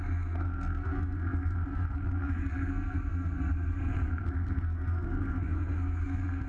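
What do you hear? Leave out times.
Steady, loud wind rumble buffeting a bicycle-mounted action camera's microphone while riding at speed, with tyre and road noise underneath.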